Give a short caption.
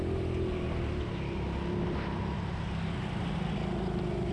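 Racing kart's motor heard onboard, running hard around the lap, its pitch rising and falling gently as the kart accelerates out of corners and lifts into them.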